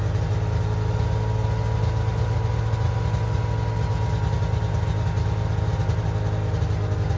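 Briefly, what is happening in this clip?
A Ski-Doo snowmobile's fan-cooled two-stroke engine running.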